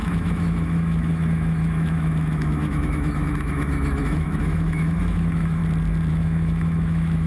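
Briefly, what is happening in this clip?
Polaris snowmobile engine, heard from a camera on its hood.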